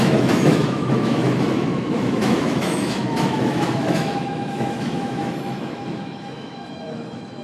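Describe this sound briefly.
R160 subway train approaching and pulling into an elevated station. It grows steadily louder.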